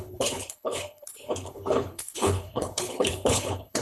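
Spatula stirring and scraping grated coconut, peanuts and onion frying in a kadai, in quick strokes about twice a second. The coconut is being only lightly fried, just until it is hot.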